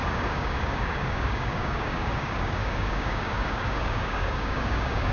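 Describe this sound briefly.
Steady low rumble of outdoor city noise.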